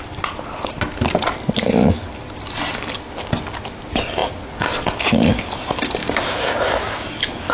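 Mouth sounds of a man eating fried fish and rice by hand: chewing and lip-smacking with many short, sharp clicks and crunches.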